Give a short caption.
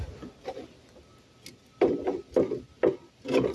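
Plastic grass catcher top being worked onto a mower's rear bumper.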